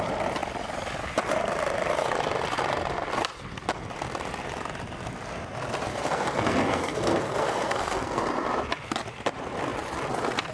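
Skateboard wheels rolling over brick paving with a continuous gritty rumble, broken by several sharp wooden clacks of the board as tricks are popped and landed.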